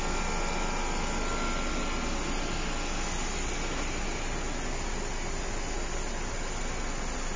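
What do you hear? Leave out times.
Ship's air-conditioning plant machinery running, a loud, steady drone with a low hum and no let-up.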